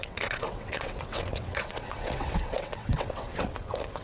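Close-miked crunching as a person chews a brittle white stick: a quick, irregular run of sharp, crisp cracks.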